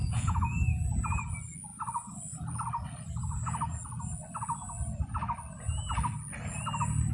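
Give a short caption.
An animal, most likely a bird, calling over and over.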